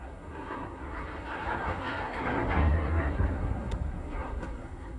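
Covered hopper cars of a freight train rolling past, with steady wheel-on-rail noise and scattered clicks and clatter from the wheels. The noise swells to its loudest about halfway through, then eases.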